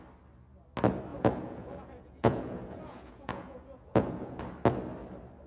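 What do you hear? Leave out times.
Fireworks going off in a street.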